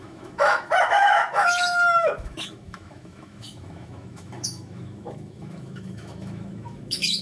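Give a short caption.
Rosy-faced lovebirds chirping and chattering in short high notes, with bursts of wing flapping.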